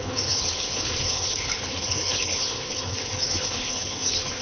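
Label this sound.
frying food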